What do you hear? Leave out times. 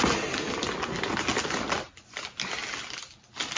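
Clear plastic bag crinkling as leather tack is pulled out of it and handled.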